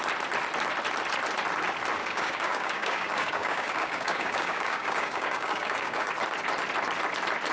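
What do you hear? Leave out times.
Large audience clapping in sustained applause, dense and steady.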